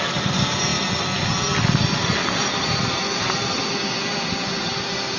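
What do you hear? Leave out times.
DJI Phantom 4 quadcopter's propellers humming.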